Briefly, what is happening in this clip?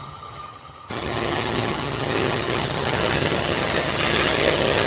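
Autorack freight cars rolling past on a curve, their wheels giving a steady high-pitched squeal.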